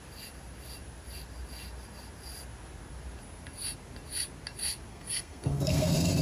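Soapstone pencil scratching short strokes on a steel railroad rail, faint and repeated. About three-quarters through, the rail is shifted on the workbench, with a louder scrape and a low hum.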